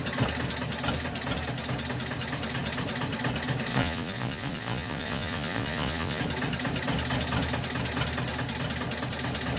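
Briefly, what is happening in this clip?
Fishing boat's engine running steadily at idle, an even low pulsing drone with no change in speed.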